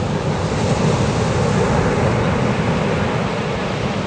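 Steady rushing noise of ocean surf breaking on the beach, with wind buffeting the microphone.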